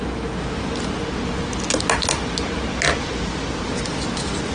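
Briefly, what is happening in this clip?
A quick run of sharp clicks and taps.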